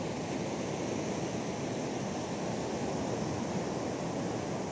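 Steady rushing roar of the Suru River's fast white-water current over rocky rapids.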